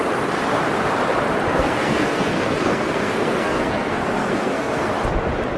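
Small woodland waterfalls on a rocky stream rushing steadily as an even hiss, with wind through the trees mixed in. It eases slightly near the end.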